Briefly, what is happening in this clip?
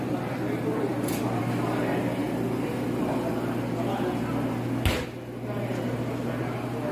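Indistinct background chatter of people talking over a steady low hum.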